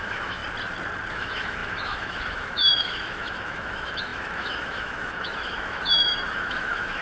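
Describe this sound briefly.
Bird calls at a bald eagle nest.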